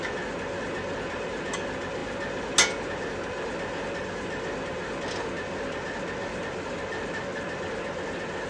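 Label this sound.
machinery drone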